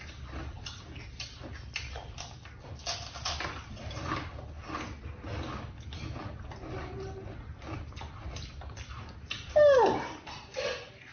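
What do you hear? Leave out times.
Crisp rolled wafer cookies crunched and chewed, with small clicks and crackles of handling.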